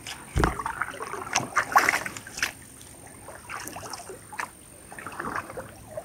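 A dull knock on a kayak hull about half a second in, then scattered faint clicks and rustles of gear being handled aboard the kayak.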